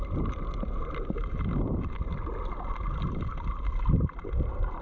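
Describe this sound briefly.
Muffled underwater water noise picked up by an action camera just below the surface: steady sloshing and gurgling with a low rumble, and a couple of louder knocks.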